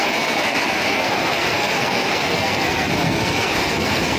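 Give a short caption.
Sea surf washing through the shallows, a steady rushing hiss.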